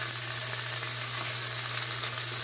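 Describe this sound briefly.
Pork pieces sizzling as they are browned in a large metal pot, with a metal spoon scraping and clinking against the pot at scattered moments as the meat is stirred.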